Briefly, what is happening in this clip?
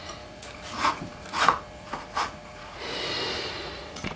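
Steel parts of a Winchester Model 1903 rifle being handled at the bench: scattered clicks, light metallic clinks and short scrapes.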